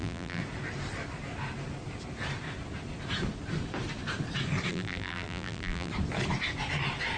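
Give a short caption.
French bulldog and Sheltie puppies play-wrestling on carpet: faint, irregular sounds of their scuffling and breathing, with short louder moments here and there.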